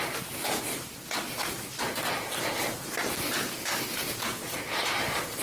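Three juggling balls being juggled by hand: faint, soft catches and slaps of the balls landing in the palms, about two to three a second.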